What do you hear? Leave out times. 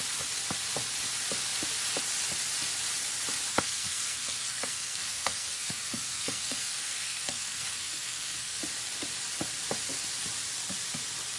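Diced vegetables and scrambled egg sizzling steadily in a nonstick frying pan as a wooden spatula stir-fries them. Scattered light clicks of the spatula against the pan run throughout.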